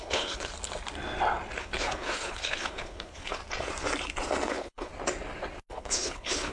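Close-up chewing of a mouthful of grilled sausage rolled in spicy cabbage: wet, crackly munching with many small clicks. The sound cuts out briefly twice a little past the middle.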